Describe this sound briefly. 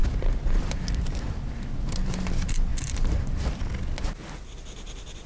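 Coloured pencil scratching over watercolour paper.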